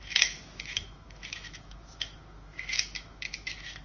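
Aluminium-bodied retractable utility knife being worked by hand: a series of short metallic clicks and scrapes from its sliding blade mechanism, the sharpest about half a second in.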